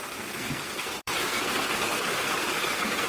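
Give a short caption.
Steady rushing of flowing stream water and a small waterfall.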